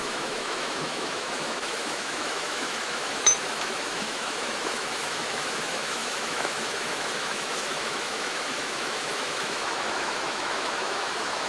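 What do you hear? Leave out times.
Steady rush of a rocky creek flowing.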